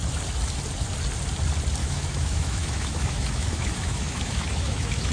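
Steady pouring and trickling of water as a stone garden channel runs into a pond.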